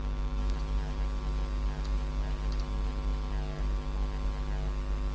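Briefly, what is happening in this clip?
Steady electrical hum with many overtones, unchanging throughout, with a thin high-pitched whine above it.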